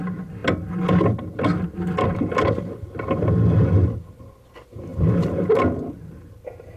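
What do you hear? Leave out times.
Sewer inspection camera's push cable being drawn back out of the pipe.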